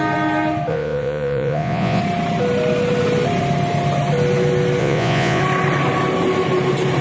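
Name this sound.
crossing alarm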